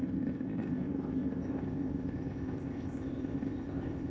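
Wright Streetlite single-decker bus's engine and drivetrain running with a steady drone, heard from inside the passenger saloon.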